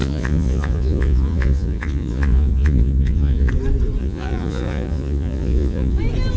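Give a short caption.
Distant voices of people calling out and talking, too far off for words, over a heavy low rumble, with a few sharp clicks scattered through.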